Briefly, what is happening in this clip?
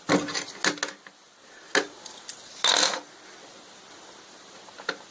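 Hard plastic casing and hinged lid of a Sony D-EJ106CK portable CD player being handled, giving irregular clicks, knocks and clatters with short pauses between them.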